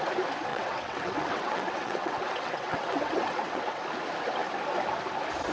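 Shallow stream flowing over rocks: a faint, steady rush of running water.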